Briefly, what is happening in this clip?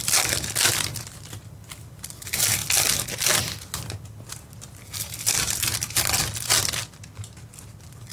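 Topps Chrome baseball cards handled and dealt by hand onto stacks.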